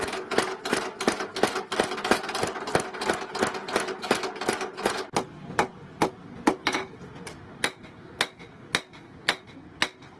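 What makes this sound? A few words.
hammer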